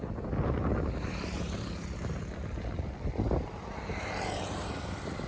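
A motor vehicle going past on the road, a steady, fairly loud engine-and-tyre noise.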